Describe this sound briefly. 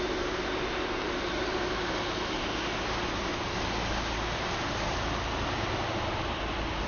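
Boeing 747-8 Freighter's GEnx-2B turbofans running at low taxi thrust.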